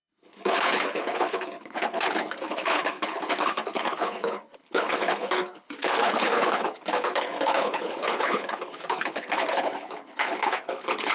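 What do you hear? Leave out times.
Empty metal drink cans clattering and knocking against each other in a series of dense bursts, separated by short pauses.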